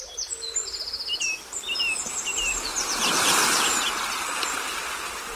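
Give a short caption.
Nature ambience.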